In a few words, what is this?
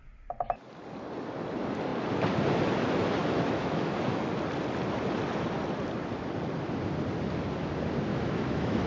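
ocean waves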